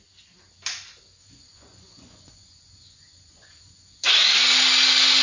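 Electric starter motor of a 2005 Polaris Phoenix's Aeon engine kicking in near the end with a sudden steady whir that rises briefly in pitch and then holds. The starter freewheels without turning the engine over: the starter clutch has failed and never grabs the flywheel.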